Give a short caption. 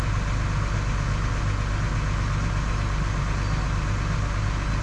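Tractor's diesel engine running steadily, heard from inside the cab.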